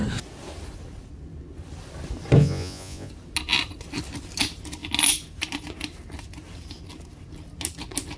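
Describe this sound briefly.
Scattered metal clicks and taps as a rusty car clutch disc is handled and turned over.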